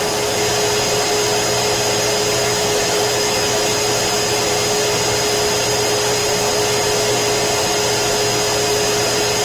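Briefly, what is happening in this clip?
K-40 laser cutter's exhaust blower and air-assist pump running: a loud, unchanging rushing hum with a steady high whine.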